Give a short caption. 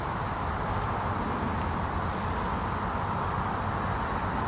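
Steady, high-pitched insect chorus that does not let up.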